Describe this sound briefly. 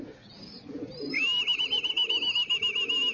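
Pigeons cooing in the loft, a low, uneven murmur throughout.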